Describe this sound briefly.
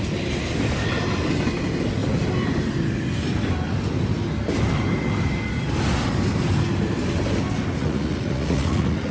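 Double-stack intermodal freight train passing close by: a steady, loud rumble of wheels and cars on the rails with occasional clanks.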